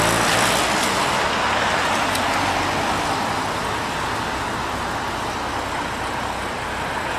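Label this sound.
car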